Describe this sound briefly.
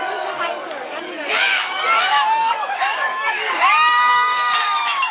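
Football crowd in the stands cheering and yelling as a play ends in a tackle.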